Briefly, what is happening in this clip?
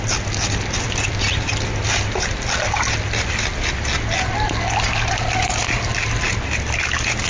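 A kitchen knife scraping the skin off a chayote root, a long run of faint, quick scratches.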